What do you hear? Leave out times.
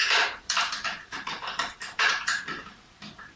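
Ratchet wrench with a 10mm socket clicking as it undoes the nut on the rear fender's last bolt. A few short bursts of clicks come first.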